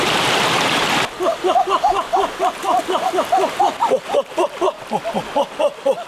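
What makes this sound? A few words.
stream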